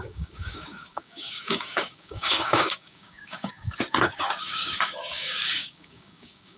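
A freshly landed small fish flapping on wooden planks: a string of irregular sharp taps and slaps against the boards, with rustling hiss between them, dying away in the last second or so.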